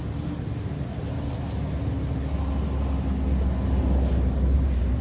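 Outdoor ambience: a steady high-pitched insect drone, with a low rumble that swells about halfway through and drops away just before the end.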